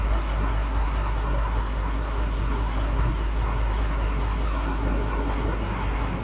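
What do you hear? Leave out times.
Street ambience: a steady low mechanical hum with a deep rumble beneath it, and people's voices in the background.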